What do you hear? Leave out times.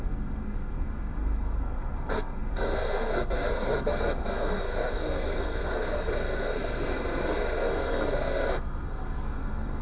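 Muffled voices from a radio in the car cabin, cutting in and out abruptly in several stretches, over the low steady hum of the car's idling engine.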